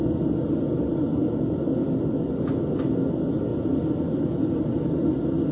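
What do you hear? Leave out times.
Homemade foundry furnace's side-mounted gas burner running steadily, a low, even rushing noise, while metal melts in the crucible.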